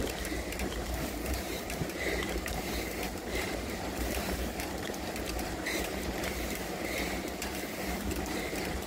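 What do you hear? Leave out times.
A bicycle rolling along an asphalt road: a steady rush of wind on the microphone with tyre noise.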